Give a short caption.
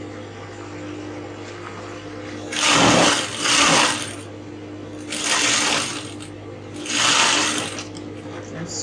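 Sewing machine stitching a corset panel seam in four short runs.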